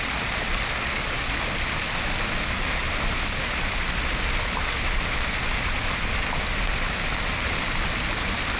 Fountain, Traffic Sound
Binaural recordings
Zoom H4n+ Soundman OKM II
Hualien County, Taiwan, 24 February, 14:57